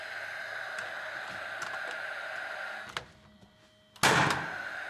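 A steady hum stops about three seconds in. About four seconds in, a nail gun fires once, a single loud bang as it drives a nail through a metal joist hanger into a wooden ceiling joist.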